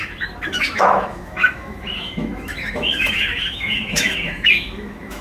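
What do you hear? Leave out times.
Several red-whiskered bulbuls of pied colour morphs chattering and calling over one another in quick, harsh phrases.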